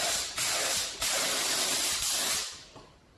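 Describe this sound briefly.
Gravity-feed spray gun hissing with compressed air as it sprays paint. It comes in long bursts separated by short pauses.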